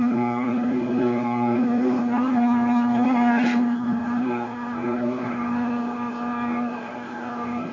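Breville food processor motor running steadily under load as it kneads a thick, sticky tapioca-and-cheese dough, a loud hum with a brief change in tone about three and a half seconds in.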